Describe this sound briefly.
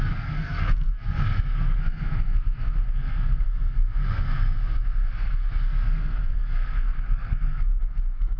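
Wind buffeting a helmet camera's microphone, over the low rumble of a downhill mountain bike's tyres running fast over dirt and grass. It cuts out briefly a few times.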